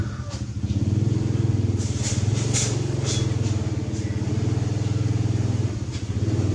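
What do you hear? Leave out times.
An engine running steadily at idle, with a few faint clicks over it.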